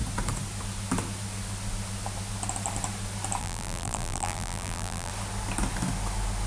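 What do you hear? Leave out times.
Computer keyboard typing: scattered, irregular keystrokes over a steady low hum.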